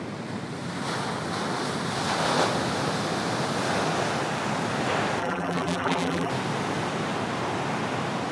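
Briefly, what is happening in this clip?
Ocean surf.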